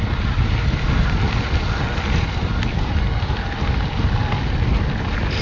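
Wind buffeting the microphone during a mountain-bike ride, a steady low rumble with gusty swings in level over the noise of the bike moving along the trail. A faint high whine comes in near the end.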